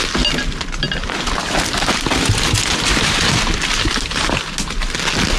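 Footsteps crunching through dry leaf litter and brushing through twigs and branches in dense scrub, an irregular run of rustles and crackles.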